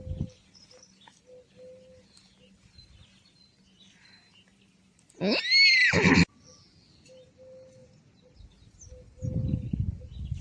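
A horse whinnies once, for about a second, near the middle; the pitch rises and then falls. Low rustling noise follows near the end.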